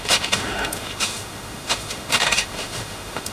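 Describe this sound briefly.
Loose glass beads clicking lightly against one another as they are picked through by hand: faint, irregular single clicks and small clusters of clicks.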